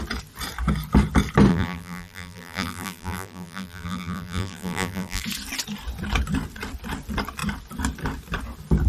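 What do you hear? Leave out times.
Wire whisk stirring flour into a cocoa cake batter in a glass bowl: a faint, continuous run of soft irregular scraping and clicking strokes.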